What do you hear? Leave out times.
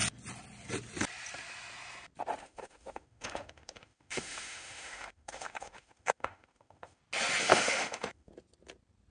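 Handling noise.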